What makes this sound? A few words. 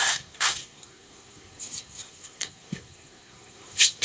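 rubbing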